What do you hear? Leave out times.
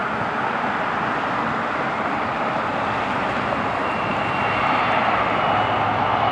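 Jet aircraft engines on the airfield: a steady rushing noise.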